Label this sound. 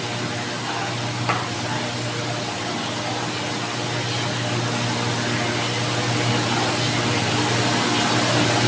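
machine hum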